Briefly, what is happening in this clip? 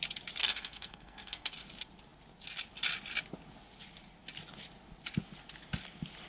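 Tent fabric crinkling and rustling as a tent is handled and pitched, with scattered clicks and rattles.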